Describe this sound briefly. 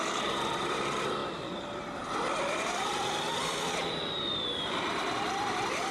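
A 1/14-scale RC tipper truck's electric drive whining in repeated bursts of throttle, its pitch rising and falling with each burst as the truck crawls through loose dirt.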